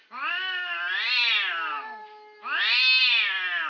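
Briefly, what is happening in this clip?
Cats fighting: dense, overlapping screeching and yowling as two cats grapple.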